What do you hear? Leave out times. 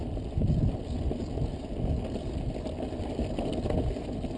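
Mountain bike rolling over loose rock and dirt: a steady rumble of tyres and rattling bike, with scattered clicks and knocks.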